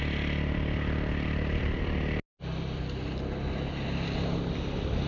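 TVS Ntorq 125 scooter's single-cylinder engine running steadily while riding at moderate speed, with wind and road noise. The sound drops out briefly about halfway, at a cut, then carries on the same.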